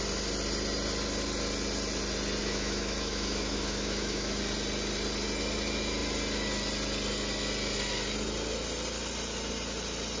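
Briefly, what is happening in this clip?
Portable band sawmill running, its gasoline engine under steady load as the band blade saws through a tulip poplar log.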